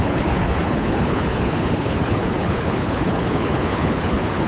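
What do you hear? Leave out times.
Steady rushing noise of sea surf and wind, with wind on the microphone.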